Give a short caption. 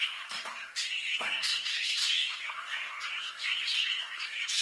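A flock of budgerigars chattering and squawking together: a dense, unbroken mix of warbles, chirps and sharp calls.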